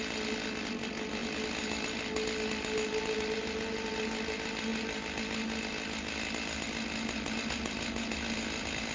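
Chainsaw engine running steadily at one speed, without revving.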